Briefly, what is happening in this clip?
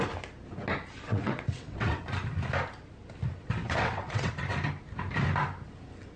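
Paper rustling and light knocks on a wooden desktop as planner pages and a sticker sheet are slid and shuffled around by hand: a dozen or so irregular short handling noises.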